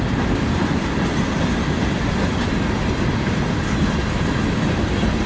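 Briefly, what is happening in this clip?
Freight cars rolling past close by: steel wheels clattering over the rails in a loud, steady rumble.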